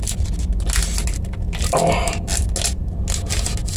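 Foil trading-card pack wrapper being torn open and crinkled in the hands, a quick series of sharp crackles.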